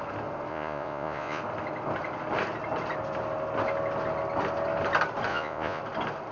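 SOR NB 12 city bus running, with a faint steady whine that rises slowly and falls away about five seconds in, over scattered rattles and knocks from the body.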